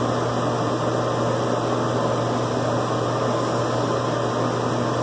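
Steady low hum with an even hiss, unchanging throughout; no distinct razor strokes stand out.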